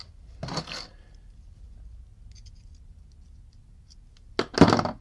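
Hands handling small metal lighter parts and a screwdriver on a workbench: a sharp click at the start, a short rustle about a second in, a few faint ticks, and a louder handling noise near the end.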